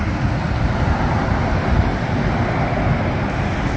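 Outdoor street noise: wind rumbling on the microphone over a steady hum of traffic, swelling a little in the middle.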